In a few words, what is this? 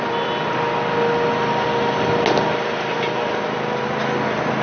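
catcher's mitt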